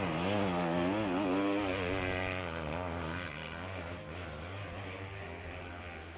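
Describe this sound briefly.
Enduro dirt bike engine revving hard up and down as the rider climbs a steep slope, fading as the bike moves away.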